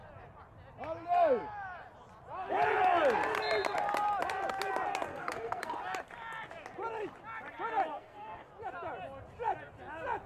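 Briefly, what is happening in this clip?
Touchline shouting at a Gaelic football match: several men's voices calling out and urging on players, overlapping.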